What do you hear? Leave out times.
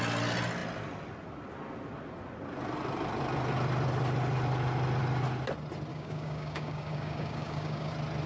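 Road traffic passing by.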